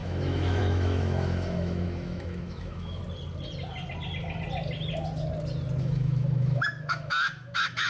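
Chinese francolin (đa đa) giving its loud crowing call: a run of about five harsh notes in just over a second, about six and a half seconds in.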